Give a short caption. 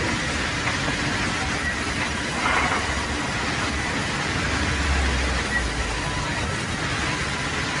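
Sawmill band saw running and cutting a log into slabs.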